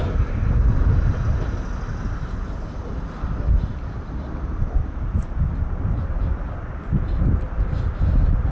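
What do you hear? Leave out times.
Crimped pins being pushed into a Deutsch connector housing, seating with a few small clicks, over a steady low rumble of wind on the microphone.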